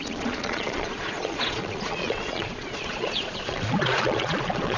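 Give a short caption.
African elephants drinking at a shallow pool, their trunks dipping and skimming water from the surface with many small splashes and trickles.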